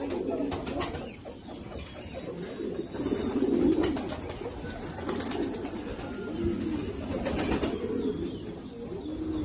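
Domestic pigeons cooing: low, repeated coos every couple of seconds from a male puffed up in courtship display, with a few light clicks between.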